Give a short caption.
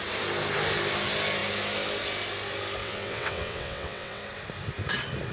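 A passing vehicle.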